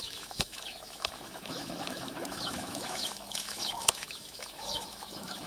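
Small birds chirping with short, high, falling notes, over a faint trickle of running water from the well pump. A few sharp clicks stand out, near the start and about three and a half seconds in.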